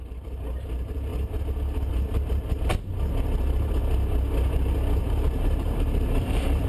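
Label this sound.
car engine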